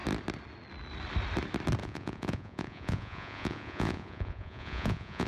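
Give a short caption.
Fireworks display: aerial shells bursting in a rapid, irregular string of loud bangs over a continuous hissing wash of sound.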